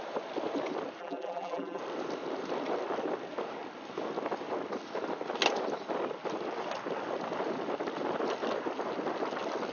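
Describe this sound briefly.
Wind rushing over a helmet-mounted action camera, mixed with road and traffic noise, while riding a road bike along a highway. The rush swells and eases, and several sharp clicks or knocks come through it.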